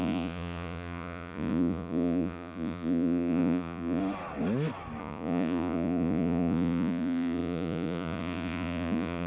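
250 cc dirt bike engine under race throttle: its pitch climbs and drops back again and again as it accelerates, shifts and comes off the throttle, then holds steady for about a second near the end.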